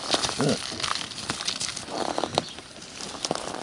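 Sheep crunching pieces of raw carrot fed from a hand: a run of irregular crisp clicks and crackles.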